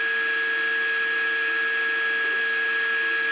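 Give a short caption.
Sandblasting cabinet in use: a hand-held blast gun sending a steady hiss of abrasive media against a pressed-steel toy part to strip its paint. A constant high whine runs underneath, with a few faint knocks as the part shifts in the gloved hands.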